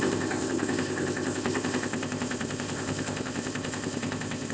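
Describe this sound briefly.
Motorboat engine running steadily, a rapid even chugging, as the boat moves across the river.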